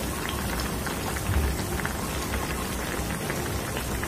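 Curry simmering in a steel pot, a faint steady bubbling with small scattered pops.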